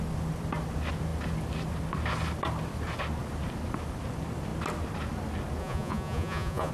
Cedars Tennis Resort, Longboat Key, Florida, USA - Cedars Tennis Resort
Recording of tennis on the terre battue.
26 March, ~13:00